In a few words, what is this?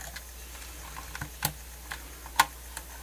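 CD player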